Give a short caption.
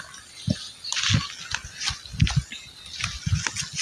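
Steady high-pitched insect drone.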